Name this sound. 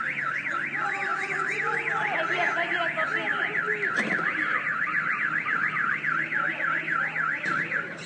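car alarm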